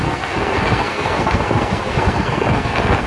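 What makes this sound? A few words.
train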